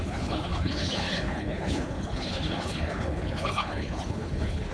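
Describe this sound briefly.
Goats bleating a few times over a steady background of crowd chatter.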